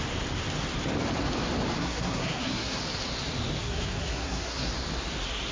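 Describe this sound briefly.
Steady rain with rolls of thunder.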